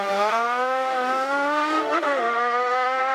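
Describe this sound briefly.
Sport motorcycles accelerating hard from a drag-race start, the engine note climbing steadily in pitch through the gears.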